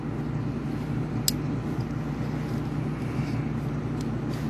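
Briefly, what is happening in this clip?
Steady low background hum with faint handling noise.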